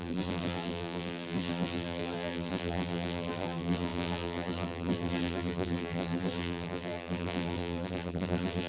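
Passenger train running along the track, heard from an open coach window: a steady rumble and rattle of the coaches, with wheels clattering on the rails.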